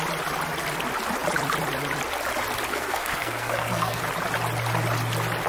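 Steady running-water noise like a babbling stream, under a low droning tone that drops in pitch a little before halfway and grows stronger toward the end.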